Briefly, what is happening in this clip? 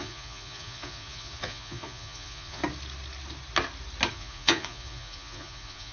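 Onion, garlic and chili sautéing in melted butter in a wok, a steady sizzle with scattered sharp pops and clicks.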